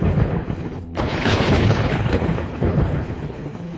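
A loud, continuous rumbling noise, with a brief break about a second in.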